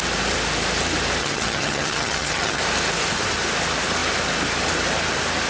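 Steady rush of wind and water noise from a moving boat, with a low engine hum underneath.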